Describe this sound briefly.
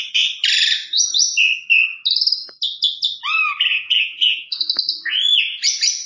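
Javan pied myna (jalak suren) singing: a long, varied string of short whistled and chattering phrases.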